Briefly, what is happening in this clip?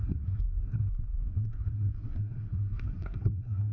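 Water rushing and splashing along the hull of a six-person outrigger canoe under way, with a heavy low rumble from wind and water on the hull-mounted microphone and scattered short splashes from the paddle strokes.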